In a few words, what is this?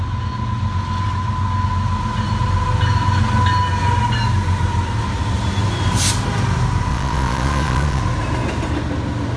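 freight train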